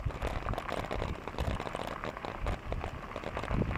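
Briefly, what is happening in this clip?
Bicycle tyres rolling over a gravel trail: a steady crunching crackle, with wind rumbling on the microphone.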